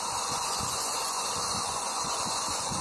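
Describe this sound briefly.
Vande Bharat Express (Train 18) electric trainset passing close by at speed: a steady rushing noise with a few dull low thumps.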